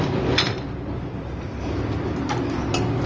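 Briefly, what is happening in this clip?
Steel and friction clutch plates from a Bajaj Pulsar 150 clutch pack clinking as they are lifted off the clutch basket and handled. A few separate sharp clinks sound over a steady background noise.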